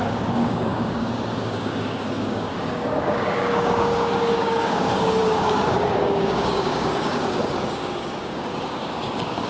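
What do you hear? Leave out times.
Road traffic passing steadily close by, with vehicles going by one after another.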